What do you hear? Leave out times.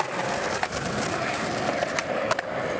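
Skateboard wheels rolling steadily over worn concrete, a continuous rumble with many sharp clicks.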